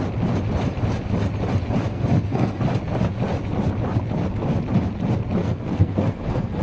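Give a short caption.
Stone jaw crusher running and crushing rock: a loud, steady mechanical clatter with a rapid, even beat of knocks as stones are broken between the jaw plates.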